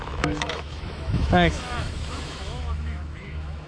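Wind buffeting the microphone and skis running and scraping on groomed snow during a fast downhill run, with a brief voice call about one and a half seconds in.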